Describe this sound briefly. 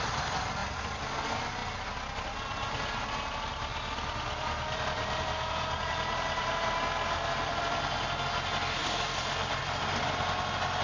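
1930 Ford Model A pickup's four-cylinder flathead engine running while driving, heard from inside the cab.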